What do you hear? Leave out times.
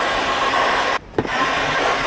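Electric heat gun, set to about 630 °C, blowing steadily with a faint fan whine as it shrinks adhesive-lined heat shrink over battery cable joints.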